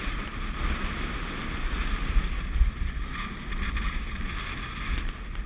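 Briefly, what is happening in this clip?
Wind buffeting the microphone of a moving action camera: a steady, uneven rumble over the noise of travel along a dirt track.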